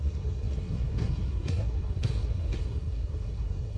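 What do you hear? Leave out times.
Freight train rolling by.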